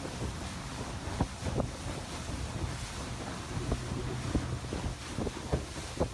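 Small wooden water taxi's outboard motor running steadily under way, a low even hum, with wind buffeting the microphone and water rushing along the hull.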